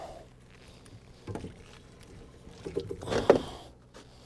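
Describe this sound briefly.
A big catfish being hauled in a landing net into a boat: knocks, rattles and scrapes of the net frame and hull.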